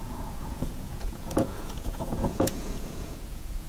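Small Allen key turning a tiny screw into a plastic scale-model motorcycle fork, with quiet handling noise and two sharp clicks about a second apart.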